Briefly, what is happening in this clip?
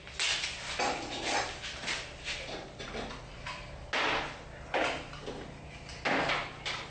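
Handling noises on the opened cabinet of a Samsung front-load washing machine: scattered scrapes, rubs and knocks of metal and plastic parts.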